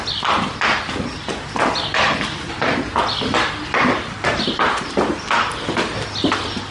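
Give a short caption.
A Thoroughbred horse's hooves clip-clopping on a concrete barn aisle as it is led at a walk.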